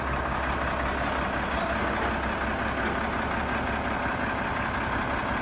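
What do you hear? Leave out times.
Komatsu WA380 wheel loader's six-cylinder diesel engine idling steadily.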